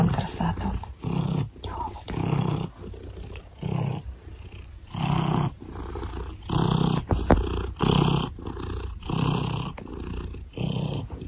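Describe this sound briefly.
Domestic cat purring while being stroked on the head and chin.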